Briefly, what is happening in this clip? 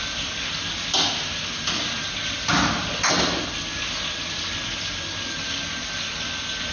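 Commercial kitchen ambience: scattered sharp knocks and clanks of pots, pans and utensils over a steady hum with a faint high whine.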